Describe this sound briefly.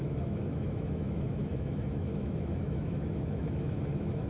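Airliner jet engine that has failed in flight and is burning, its cowling torn off, heard from inside the cabin as a loud, steady low rumble with a constant drone.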